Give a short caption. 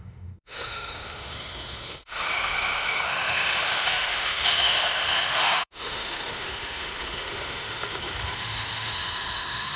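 Small electric motors whirring in a run of short clips that start and stop abruptly.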